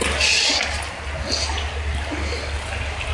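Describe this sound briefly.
Shallow mountain stream flowing over rocks: a steady rush of water.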